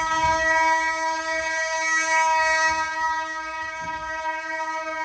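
Simplex 4903-9104 fire alarm horns sounding a steady, continuous horn tone in full alarm.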